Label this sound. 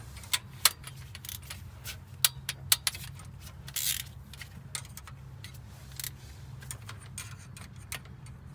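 ratchet wrench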